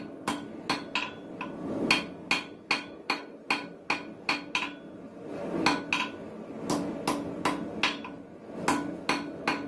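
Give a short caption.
Blacksmith's hand hammer striking a red-hot steel bar on a steel-plate anvil, forging a set down in the stock.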